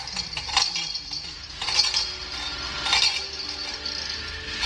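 Steel hoist chain rattling and clinking in several short bursts, with light metal knocks, as a camshaft in its lifting tool is handled on the chain. The loudest burst comes near the end.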